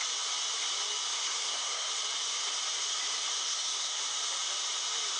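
Large sawmill band saw running with a loud, steady hiss, its blade ready to cut a log.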